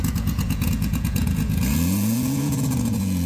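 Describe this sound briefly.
Mitsubishi Lancer Evolution GSR's engine being revved up and down several times, the pitch climbing and falling with each blip.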